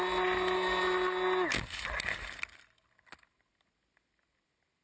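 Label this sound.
model aircraft motor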